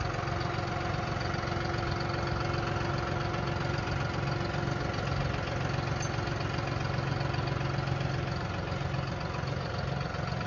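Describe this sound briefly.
John Deere 5045E tractor's three-cylinder diesel engine running steadily.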